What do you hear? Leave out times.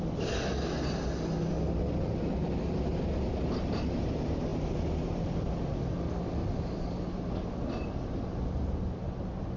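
Two-car MTR Light Rail train rolling past and away on curving track, with a steady low rumble and hum.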